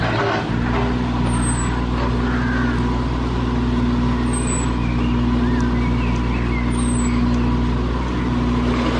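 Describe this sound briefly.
A steady low motor drone holding a constant pitch throughout.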